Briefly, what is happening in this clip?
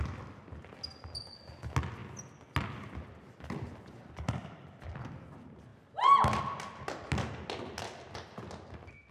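Basketball dribbled and bouncing on a gym floor, with shoes squeaking as players run.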